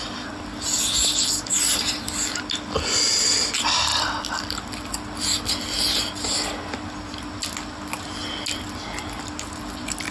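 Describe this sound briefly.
Chewing and biting on gravy-coated chicken feet: irregular wet mouth noises broken by a few sharp little clicks.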